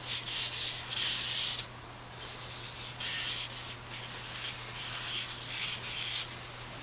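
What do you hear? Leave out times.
A stick of charcoal scraping and rubbing across drawing paper in quick strokes, each one a short hiss, in irregular runs with brief pauses between them. A steady low hum runs underneath.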